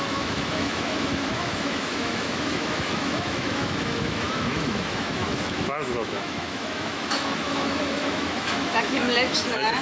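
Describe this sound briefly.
A steady low mechanical rumble with a few steady tones through it, and voices talking in the background.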